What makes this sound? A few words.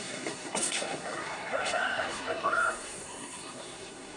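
bird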